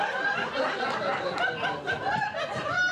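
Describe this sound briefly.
Theatre audience laughing, many voices overlapping.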